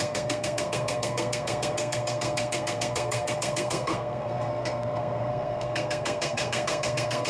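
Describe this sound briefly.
Laguna wood lathe running with a bowl gouge cutting a wet red alder bowl blank: a rapid, even clatter from the cut over the lathe's steady hum.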